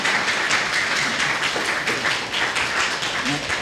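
A congregation applauding: many people clapping their hands at a steady level, with a few voices among them.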